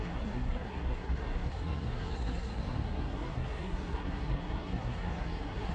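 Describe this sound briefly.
Steady high-street traffic noise, led by a low engine rumble from heavy vehicles such as buses.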